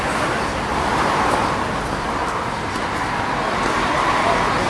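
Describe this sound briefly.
Steady outdoor background noise with indistinct distant voices; no ball strikes are heard.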